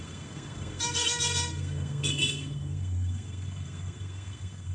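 Two short toots of a vehicle horn, about a second in and again a second later, over a steady low hum.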